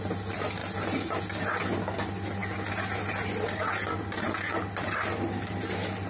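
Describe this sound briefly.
A metal spoon stirring and scraping a pan of curry, with irregular clinks against the pan, over a steady background hum.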